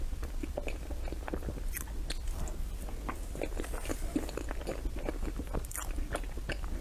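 Close-miked wet chewing and mouth smacks of a person eating soft, creamy matcha crepe cake, with many short irregular clicks.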